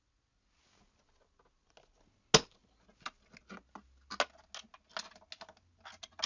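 Irregular clicks, taps and rattles of small parts being handled and fitted on a headlight unit, with one sharp loud click about two seconds in and a busier run of knocks after it.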